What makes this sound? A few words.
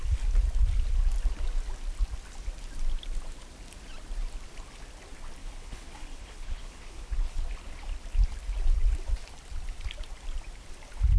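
stream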